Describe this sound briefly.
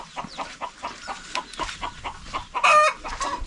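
Chickens clucking, with quick crunching steps on stony ground and a few sharper clicks.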